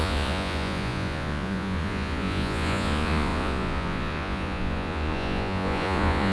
Sec., Jiaoxi Rd., Jiaoxi Township - At the roadside
At the roadside, in front of the Convenience Store, Very hot weather, Traffic Sound